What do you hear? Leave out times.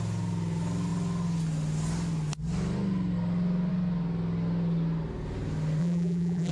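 Off-road vehicle's engine running under throttle.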